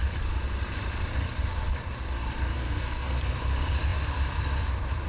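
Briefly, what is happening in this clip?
Yamaha motorcycle engine running steadily while riding a rough dirt trail, with a heavy low wind rumble on the microphone.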